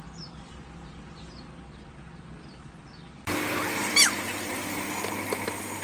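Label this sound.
frying food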